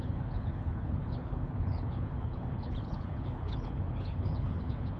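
Small birds chirping in short, irregular high notes, several a second, over a steady low background rumble with a faint hum.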